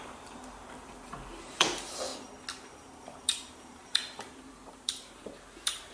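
Eating sounds from lime wedges seasoned with chili and Tajín being sucked and chewed: a run of short, wet mouth clicks and lip smacks, about one a second.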